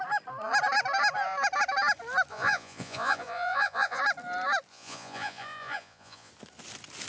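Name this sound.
goose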